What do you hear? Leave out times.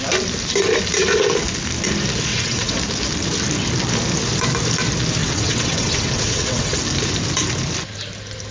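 Sliced aromatics frying and sizzling in oil in an aluminium pot, stirred with a long metal ladle that scrapes and clinks against the pot again and again.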